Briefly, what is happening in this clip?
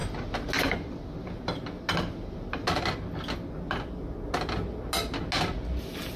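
Kitchen utensils working in a nonstick frying pan of browning ground beef: a spatula scraping and knocking against the pan and a spoon clinking as grease is spooned out of the tilted pan into a small dish.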